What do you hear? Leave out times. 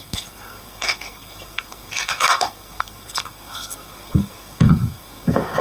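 Hands handling an Alcatel OT-880 slide phone.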